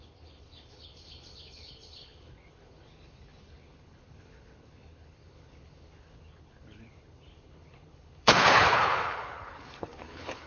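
A single shotgun blast from a turkey hunter about eight and a half seconds in, cutting through the quiet and fading away over a second or so: the shot that kills a jake turkey. Before it, faint bird calls chirp in the background.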